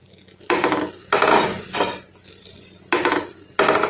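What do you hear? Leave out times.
Steel ladle scraping and swishing over dosa batter on a non-stick tawa as the batter is spread in circles.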